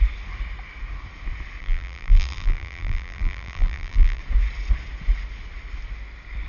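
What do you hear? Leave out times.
Wind buffeting a body-worn camera's microphone in gusts, with low thumps.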